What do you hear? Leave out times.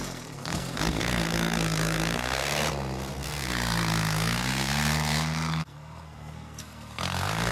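Kubota D950 three-cylinder diesel engine in a Cushman golf cart, cold-started after glow-plug heating with a jump from jumper cables, its injection pump turned up for extra fuel.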